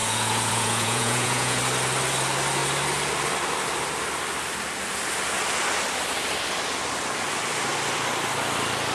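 Heavy truck's diesel engine running as it passes close, over a steady hiss of tyres on a wet road; the engine note fades out about three and a half seconds in, leaving passing traffic and tyre hiss.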